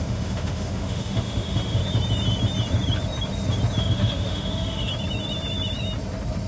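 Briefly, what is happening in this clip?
Holt No. 111 steam traction crawler running.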